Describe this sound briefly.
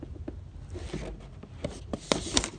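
Clear plastic shrink wrap being split and peeled off a cardboard box.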